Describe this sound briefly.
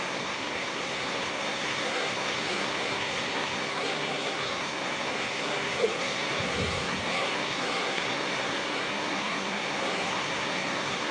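Heavy rain pouring down onto a concrete patio and potted plants, a steady, dense hiss of falling water that does not let up.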